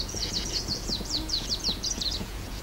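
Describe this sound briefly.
A songbird singing one phrase of about a dozen quick, high notes, each sliding down in pitch, over faint outdoor background noise.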